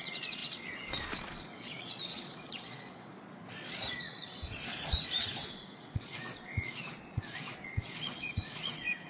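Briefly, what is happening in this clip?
Birdsong ambience: several birds chirping, whistling and trilling, coming in busy clusters with short lulls between them.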